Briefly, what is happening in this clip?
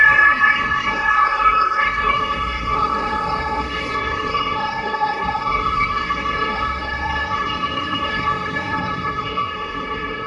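Fire engine's engine rumbling and growing louder as it pulls out.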